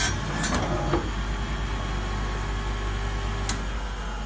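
Hose cutting machine's blade grinding through rubber hydraulic hose, ending about a third of a second in; then the machine's electric motor hums steadily with the blade running free, with a few light knocks.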